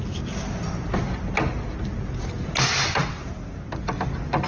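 Cutting pliers snipping through the plastic honeycomb connections of a grille: a few sharp snaps, the loudest a little past halfway.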